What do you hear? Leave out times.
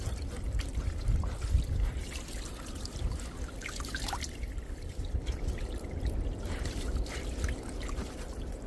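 Water trickling and dripping over a low rumble, with scattered small clicks and two brief louder swells of noise.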